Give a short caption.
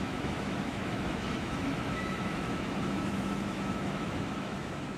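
A passenger train running away along the tracks at a station platform: a steady rumble and hum.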